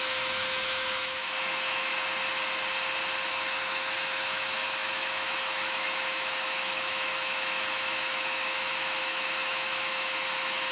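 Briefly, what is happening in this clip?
Drill press spinning an abrasive wheel against the steel hammer head: a steady motor hum under a loud, even grinding hiss.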